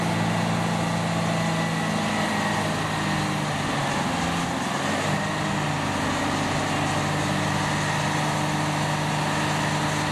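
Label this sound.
crane engine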